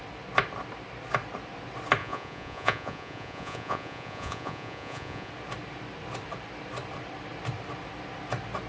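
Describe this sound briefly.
Small kitchen knife dicing green pepper on a plastic cutting board.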